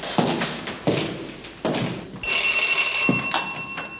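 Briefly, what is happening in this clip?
Footsteps on a hard floor.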